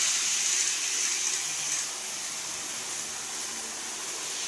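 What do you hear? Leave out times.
Steady high hiss of N-gauge model trains running on the layout's track.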